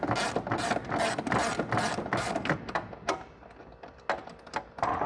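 Ratchet wrench clicking in quick, even strokes, about three a second, as it backs out a snowmobile's upper A-arm pivot bolt. The ratcheting stops a little past halfway, and a few scattered knocks follow.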